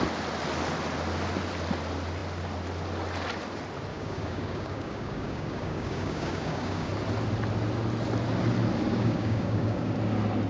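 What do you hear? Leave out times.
Wind and surf with wind buffeting the microphone, under the low drone of boat engines running, its pitch shifting now and then.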